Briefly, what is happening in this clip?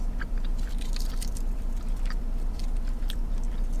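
Chewing of crunchy breaded chicken nuggets, with small scattered clicks and taps of a plastic fork in a ranch dip cup, over a steady low hum.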